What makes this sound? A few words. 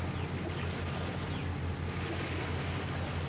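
ferry engine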